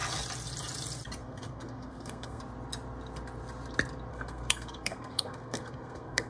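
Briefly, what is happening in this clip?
Kitchen cooking sounds while making sauced chicken wings.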